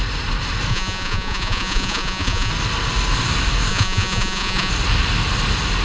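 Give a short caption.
ATV engine running at a steady cruise on an asphalt road, with heavy wind rushing over the microphone; the engine note drifts slightly in pitch.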